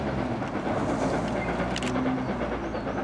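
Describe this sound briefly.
Distant NZR Ka class 4-8-4 steam locomotive working as it approaches.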